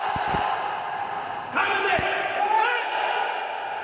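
Loud shouted voices of a karate class at drill, echoing in a large hard-floored hall. A drawn-out shout begins a little before two seconds in, and a few low thuds fall around half a second in and again just after two seconds.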